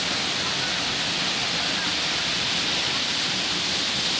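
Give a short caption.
Waterfall crashing down over rock, heard close up: a loud, steady rush of falling water.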